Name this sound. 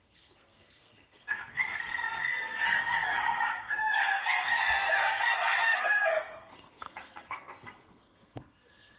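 rooster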